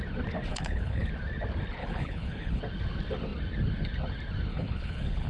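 Wind buffeting the microphone, a steady low rumble, with two sharp clicks about a second and a half apart near the start.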